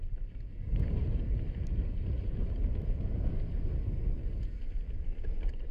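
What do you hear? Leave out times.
Wind rushing over the action camera's microphone, with tyre noise from a downhill mountain bike rolling fast on a gravel trail.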